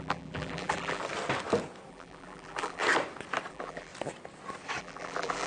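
Cardboard box and plastic packaging being handled: scattered rustling, crinkling and light knocks, busiest about three seconds in.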